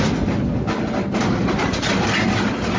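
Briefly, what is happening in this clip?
Excavator's diesel engine running steadily under hydraulic load while its shear attachment crushes and cuts roo bars (vehicle bull bars) in a skip bin, with repeated sharp cracks, crunches and clanks of bending and snapping metal.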